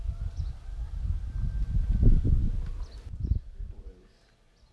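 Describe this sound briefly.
Wind buffeting the microphone.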